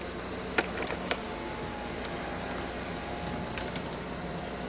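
Chevrolet Camaro convertible's power soft top lowering: a steady electric motor whir, with a few sharp clicks about a second in and again near four seconds as the top frame folds.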